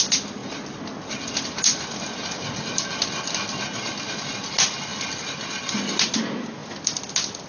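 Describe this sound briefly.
Wood fire crackling under a pan of roasting chestnuts, with irregular sharp snaps and pops.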